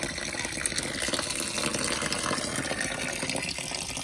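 Thin stream of leftover water running steadily from a brass outdoor hose tap whose head has just been loosened: the last water in the pipe draining out after the supply was shut off.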